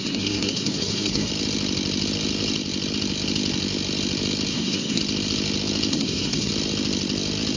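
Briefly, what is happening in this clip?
Gasoline chainsaw running steadily at high revs on a large tree stump.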